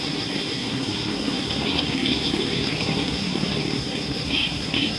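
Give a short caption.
Insects trilling steadily at a high pitch, with scattered short bird chirps and a low steady noise underneath.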